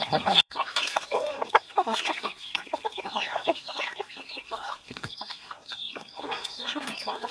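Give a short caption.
A flock of chickens and roosters clucking as they feed on scattered grain, with many short ticks and taps throughout.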